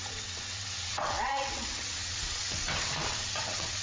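Raw beef cubes sizzling as they start to brown in a hot pan with sautéed onions and garlic. A wooden spoon stirs them, with a few short knocks and scrapes against the pan in the second half.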